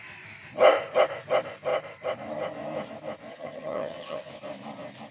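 A dog vocalizing: a quick run of about five short, sharp sounds, roughly three a second, starting about a second in, followed by a fainter, continuous whine-like sound.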